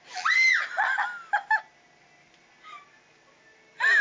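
A woman screaming in fright: one long high scream, then a few short shrieks, and another scream near the end.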